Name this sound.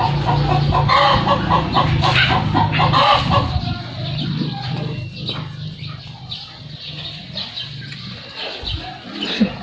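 chicken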